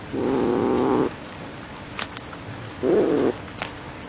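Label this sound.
cat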